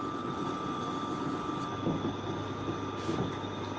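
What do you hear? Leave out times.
Tormek sharpening machine running steadily with a constant whine, while a knife blade held in a jig is drawn along the turning coarse grinding stone.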